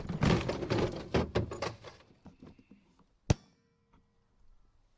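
A plastic Packout parts organizer full of small metal A/C hose fittings is dropped, and the parts spill and clatter loudly for about two seconds. Scattered knocks follow, then one sharp, loud clack with a brief ring about three and a half seconds in.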